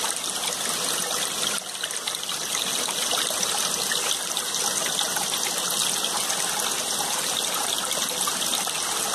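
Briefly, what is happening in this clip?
Small shallow stream trickling and splashing over rocks: a steady babble made of many small splashes.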